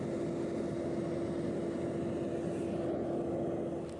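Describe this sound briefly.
A motor running.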